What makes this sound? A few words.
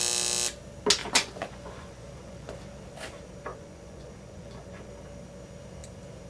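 electric arc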